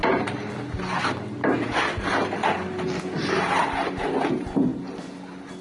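Steel plastering trowel scraping and knocking against a plastic bucket as gypsum plaster is scooped out. There are several sharp knocks spread through it, with rubbing scrapes in between.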